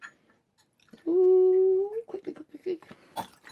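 A cork stopper squeaking as it is twisted out of a rum bottle: one steady squeal of about a second that rises in pitch just as it comes free. A few light knocks and clicks follow.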